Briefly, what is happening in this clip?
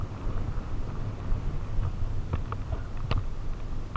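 Fat bike rolling along a leaf-strewn dirt trail: a steady, uneven low rumble from the ride.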